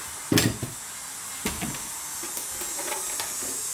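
Handling noises: two sharp knocks about half a second and one and a half seconds in, then a few faint taps, as a utility knife is set down and a tub of carpet adhesive is picked up.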